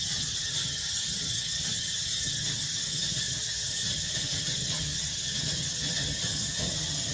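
Steady high-pitched insect chorus over a low rumble, with one short knock about six and a half seconds in.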